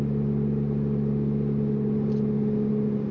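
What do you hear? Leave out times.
The 2017 VW Alltrack's turbocharged four-cylinder engine, heard through its AWE Touring exhaust while driving.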